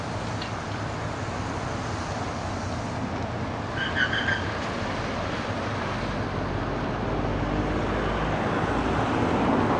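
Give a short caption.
Outdoor street traffic noise with a car driving past.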